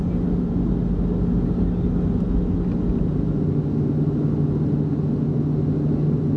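Cabin noise of a Boeing 737-300's CFM56-3 turbofan engines at taxi power: a steady hum with a droning tone, heard from a window seat beside the engine. About halfway through the deepest rumble eases and the drone settles slightly lower.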